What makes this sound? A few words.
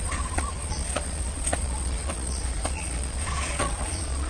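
food mixing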